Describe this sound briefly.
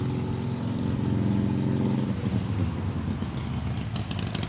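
Harley-Davidson Iron 883's air-cooled 883 cc V-twin through a Rush Performance slip-on exhaust with a 1.75-inch baffle, heard just after a drive-by and fading into the distance.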